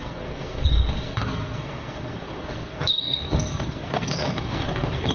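A basketball bouncing on a gym's hardwood floor during play, with short high sneaker squeaks and scattered knocks echoing in the gym.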